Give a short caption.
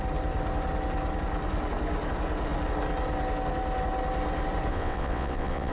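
Helicopter in flight: a fast, even low rotor beat under a steady whine from the engine and gearbox.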